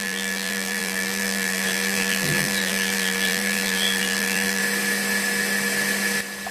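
Small electric motor of a miniature model water pump running with a steady, even hum and whine while it pumps water.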